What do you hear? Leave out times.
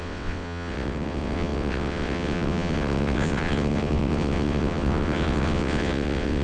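Airflow buffeting the microphone of an action camera carried in flight on a tandem paraglider: loud, steady, low wind noise.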